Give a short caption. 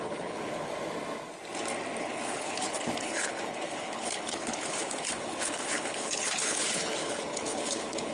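Hand leatherworking on a leather tool pouch: scattered small clicks, taps and scrapes from awl and needle work.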